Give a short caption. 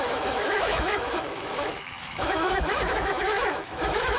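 Radio-controlled car's motor picked up by the on-board camera, its whine gliding up and down in pitch as the throttle is worked.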